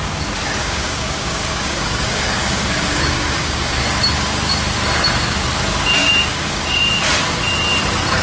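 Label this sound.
forklift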